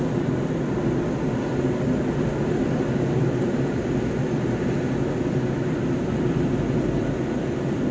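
Steady engine and road noise inside a moving car's cabin: a low, even hum with no sudden events.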